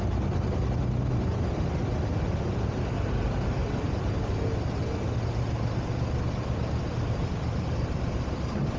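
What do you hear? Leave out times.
City street traffic.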